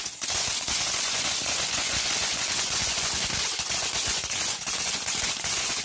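Flutterby ground fountain firework spraying sparks: a loud, dense crackling hiss full of rapid pops that swells about half a second in and keeps up steadily.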